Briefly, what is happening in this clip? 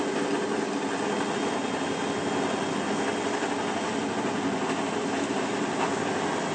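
Tractor engine running steadily under load while driving a tractor-mounted stone crusher over a stony farm track, with a constant dense rattle and grind of stone being crushed.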